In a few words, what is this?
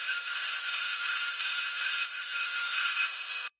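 lathe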